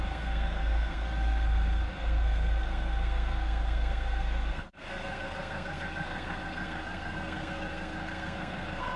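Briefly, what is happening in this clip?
Diesel engine of heavy equipment running steadily.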